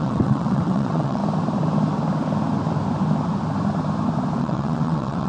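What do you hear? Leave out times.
Police helicopter approaching to land, a steady drone of rotor and turbine growing slowly nearer.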